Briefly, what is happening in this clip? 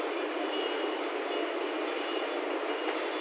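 Chalk scratching and tapping on a blackboard as a word is written, over steady background noise.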